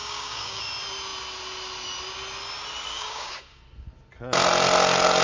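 Power drill pre-drilling screw holes into a paralam (engineered wood) door header, its motor whine running steady for about four seconds and then stopping. About a second later a second, louder run starts.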